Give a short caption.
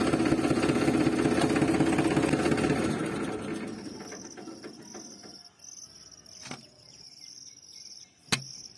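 Small DC motor of a toy tractor's water pump running steadily.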